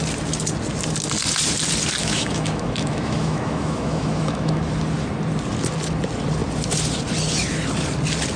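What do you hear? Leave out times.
Dry bamboo canes and dry bamboo leaves crackling and crunching in irregular bursts as gloved hands push through a dense bamboo thicket and break off bamboo shoots.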